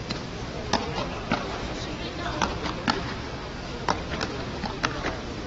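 Beach tennis rally: the ball struck back and forth with solid paddle rackets, heard as faint, sharp pocks about seven times, irregularly spaced.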